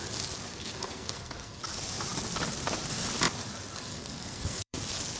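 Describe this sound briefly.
Sauce-glazed chicken on skewers sizzling over a charcoal grill: a steady high hiss with small crackles.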